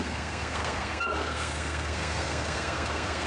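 Steady low engine rumble, such as a large ship's engine makes, with a couple of faint, brief higher tones about a second in.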